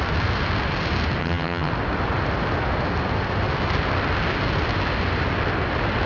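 RS-25 liquid-hydrogen rocket engine in a hot-fire test, a steady, unbroken rush of noise with no let-up.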